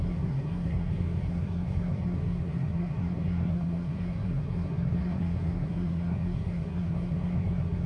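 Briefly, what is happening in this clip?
Kubota BX subcompact tractor's three-cylinder diesel engine running steadily at low RPM, powering the backhoe's hydraulics.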